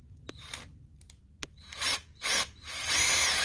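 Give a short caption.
Cordless drill driving a drill-point screw through aluminum wiggle-wire channel into a wooden 2x4: a few light clicks, two short trigger pulses.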